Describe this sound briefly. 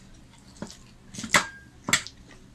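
Eating by hand at a table: paratha torn with the fingers over a glass plate, soft faint clicks.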